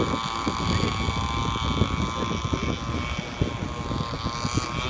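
Zenoah 260 two-stroke gas engine of an RC deep-vee boat running at speed, a steady high-pitched buzz whose pitch dips and rises again near the end, with wind buffeting the microphone.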